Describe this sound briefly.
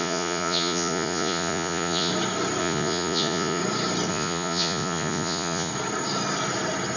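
Insects droning steadily at a high pitch in the forest canopy, over a low steady background hiss.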